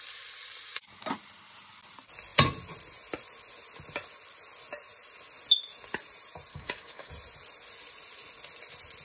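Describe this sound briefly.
Sliced red onion and green chillies sizzling in hot oil in a pan, with a wooden spoon stirring and knocking against the pan again and again.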